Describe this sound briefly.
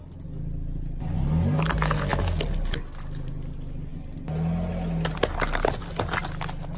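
A car tyre rolling slowly over brittle objects and crushing them: a run of sharp plastic cracks, snaps and crunches over the steady low running of the car's engine.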